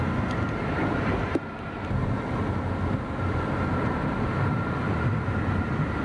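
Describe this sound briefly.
Steady road and wind noise of a car travelling at highway speed.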